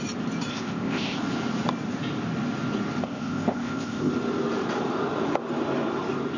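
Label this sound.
cleaver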